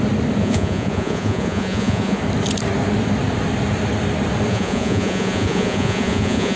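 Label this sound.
background rumble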